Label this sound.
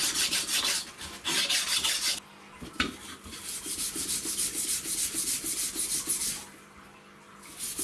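knife sharpening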